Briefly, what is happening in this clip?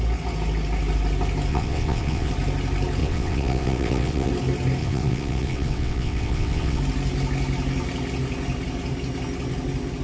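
Mercedes C63 AMG 507's 6.2-litre V8, fitted with Akrapovic downpipes and the stock resonator and muffler, idling after a cold start.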